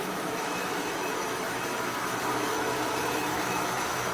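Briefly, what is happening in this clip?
Steady hum of stopped electric trains idling at a station platform: their cooling fans and auxiliary equipment run continuously, with several held tones over an even whir.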